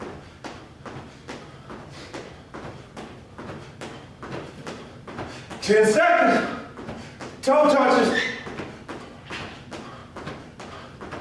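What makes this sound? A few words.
footsteps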